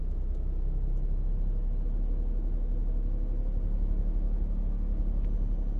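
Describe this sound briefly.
Car engine running, heard from inside the cabin as a steady low rumble.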